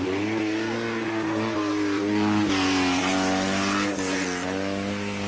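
Small race car's engine revving hard up the hill, its pitch climbing and dropping back at each gear change, loudest as the car passes close about halfway through.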